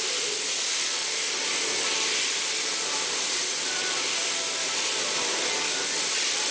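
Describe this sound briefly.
Steady high hiss in a glassblowing workshop while molten glass is worked on a blowpipe.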